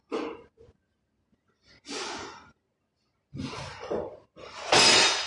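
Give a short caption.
Workshop handling noise from a mechanic moving about beside an engine stand and reaching into a cardboard box: a run of short, noisy scuffs and rustles.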